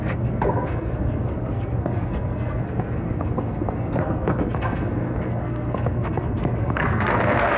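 On-court sound of a tennis rally on a hard court: scattered sharp ball strikes and running footsteps over a steady low hum, the hiss growing louder near the end.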